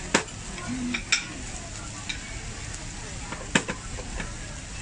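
Chicken wings, squid and meat sizzling on a tabletop Korean barbecue grill plate, with a few sharp clicks, the strongest about half a second in, near a second and a half, and near four seconds in.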